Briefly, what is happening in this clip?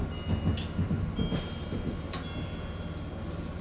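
Ebike packaging being handled in its cardboard box: foam, paper and plastic rustling and scraping, with short high squeaks. A few sharp clicks or knocks.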